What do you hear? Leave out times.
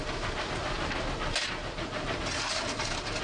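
Cab noise of NSWGR 59 class steam locomotive 5910 running under way, a steady din from the engine and the open fire.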